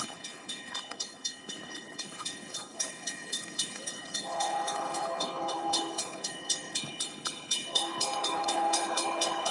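Railroad crossing bell dinging steadily, about three strikes a second, while an approaching freight locomotive sounds its air horn as a chord: a blast of under two seconds about four and a half seconds in, then a longer one from about seven and a half seconds in.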